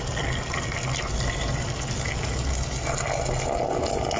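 Boiling water poured in a steady stream into an aluminium pressure cooker, splashing onto onions, chickpeas and spices in the pot.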